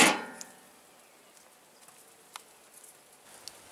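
Diamond-plate metal lid of a fish smoker dropped shut with one loud clang that rings briefly, about a quarter second in, followed by a couple of faint ticks.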